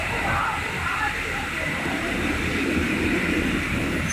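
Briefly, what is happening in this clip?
Sawmill log-processing line running: a steady mechanical din from the multi-blade rip saw's motors, spinning blades and log conveyor.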